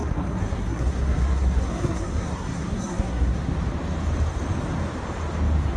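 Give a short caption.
Steady city traffic noise, with a low rumble that swells several times.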